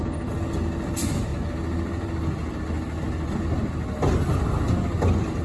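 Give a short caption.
McNeilus Meridian front-loader garbage truck on an Autocar ACX chassis running and maneuvering, its diesel engine rising and falling as it works the front loading arms.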